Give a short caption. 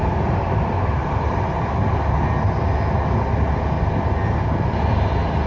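Intercity passenger train running at speed, heard from inside the train: a steady, even rumble of wheels on the rails.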